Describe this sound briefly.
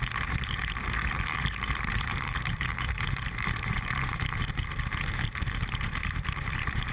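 ATV engine running under way on a rough dirt trail, loud and close, steady throughout with small rises and falls as the throttle changes.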